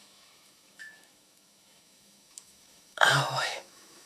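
Mostly quiet room tone, then near the end a woman briefly exclaims 'Bože' ('God').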